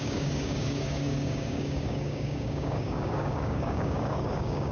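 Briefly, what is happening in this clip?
Speedboat engine running with a steady hum.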